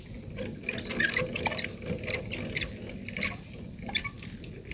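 Irregular light clinks and squeaks of metal dock hardware being handled and shifted in shallow water, from about half a second in until near the end.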